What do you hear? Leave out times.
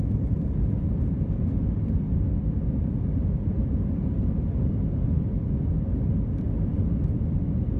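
Jet airliner cabin noise heard from a window seat: a steady low rumble from the engines as the aircraft taxis and rolls along the runway.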